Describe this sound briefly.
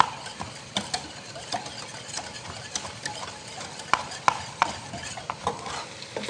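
Chef's knife dicing tomatoes on a cutting board: a long run of sharp, irregular knocks of the blade on the board, over a steady sizzle of chicken frying in a pot.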